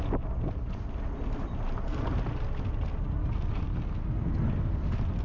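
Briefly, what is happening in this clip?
HeyBike Mars electric bike riding over a rocky trail, heard through a handlebar-mounted camera.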